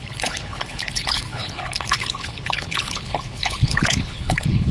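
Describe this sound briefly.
Outdoor rural background with faint bird chirps.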